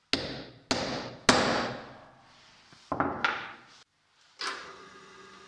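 Three sharp hammer blows on a center punch, marking hole positions in a small stainless steel plate on a plywood bench, each blow ringing briefly. Two lighter knocks follow as the hammer and punch are set down. Near the end a click is followed by a steady motor hum from a pillar drill press.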